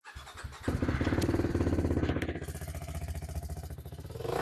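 TVS Apache RR 310's single-cylinder engine, breathing through an aftermarket full-system exhaust, starting about a third of a second in and running at a fast idle that eases off, then revved up near the end.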